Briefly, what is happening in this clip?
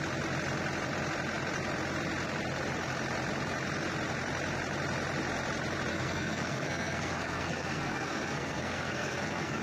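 Farm tractor's diesel engine running steadily with no change in speed, heard close up from the driver's seat while the tractor is driven.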